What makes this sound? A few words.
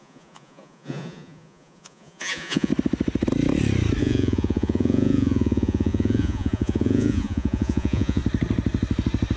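motorcycle engine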